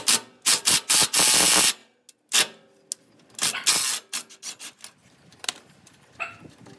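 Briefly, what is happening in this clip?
Impact wrench with a 17 mm impact socket undoing the bolts of a vehicle's tow points.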